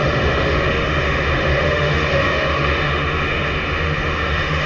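A pack of 110cc racing minibikes running together at a distance, their engines blending into one steady drone that slowly fades as the field pulls away.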